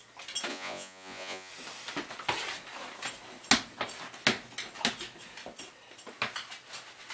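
A dog's paws in new snow booties stepping and scuffing on a hardwood floor: irregular taps and clicks as she walks about.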